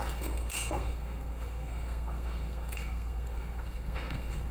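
Kitchen scissors snipping the small fins off a raw mackerel: a few sharp clicks of the blades closing, the loudest about a second in and a fainter one about three seconds in.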